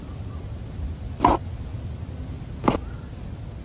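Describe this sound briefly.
Tennis ball being hit back and forth in a rally.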